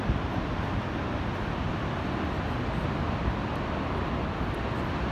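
Niagara Falls rushing: a steady, unbroken wash of falling-water noise.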